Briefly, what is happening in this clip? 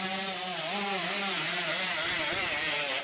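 Longtail racing boat's engine running flat out as the boat speeds close past.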